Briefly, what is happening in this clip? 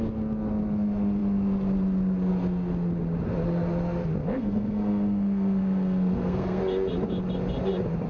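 Sport motorcycle engine running steadily under way at cruising revs.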